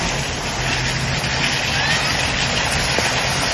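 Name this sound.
wind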